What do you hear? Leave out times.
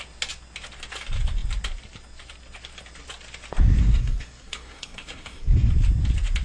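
Typing on a computer keyboard: quick, irregular key clicks as commands are entered.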